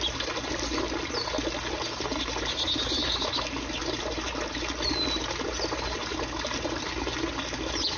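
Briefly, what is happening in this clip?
Finches giving short, high chirps now and then over a steady background of trickling water.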